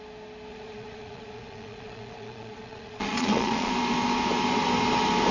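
A MIG welder's wire-feed motor running as the wire is jogged through the drive rolls: a steady whine over a hiss that starts suddenly about three seconds in, after a faint steady hum from the machine.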